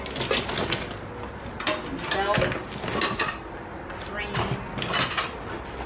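Plastic and wire clothes hangers clattering and rattling in a cardboard box as items are rummaged through by hand, a string of short irregular clicks and knocks.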